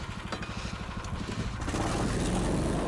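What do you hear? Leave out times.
Small engine of a tracked motorized ski-tow (a 'motor-dog') running.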